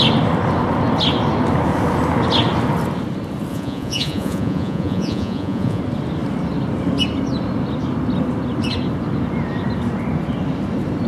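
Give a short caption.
Gotha-type tram approaching on street track.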